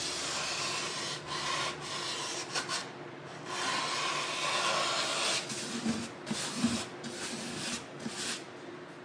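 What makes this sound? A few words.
hand sanding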